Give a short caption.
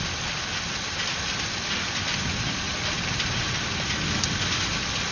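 Steady rain falling.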